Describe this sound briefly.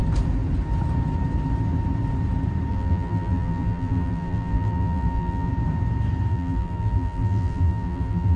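Airbus A321neo engines at takeoff thrust heard from the cabin beside the wing: a loud, steady rumble with a steady high fan whine. The heavy low rumble of the takeoff roll eases after liftoff, and the sound slowly grows quieter during the climb.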